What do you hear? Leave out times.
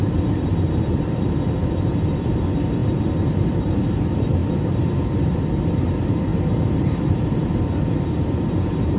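Steady engine and air noise inside the cabin of an Airbus A320 climbing after takeoff, heard from a window seat over the wing. It is a constant low noise with a thin, steady whine above it.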